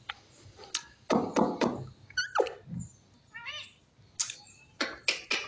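Indian ringneck parakeet making a series of sharp clicks and knocks: four close together about half a second in, then five more near the end. A couple of soft, short chirps come in between.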